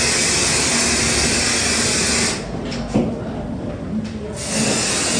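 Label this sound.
spray can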